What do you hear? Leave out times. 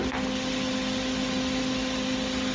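Steady electrical hum.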